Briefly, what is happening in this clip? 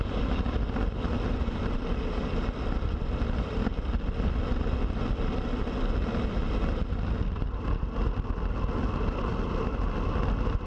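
Steady rush of wind over the microphone, with road and tyre noise from a road bike ridden at speed.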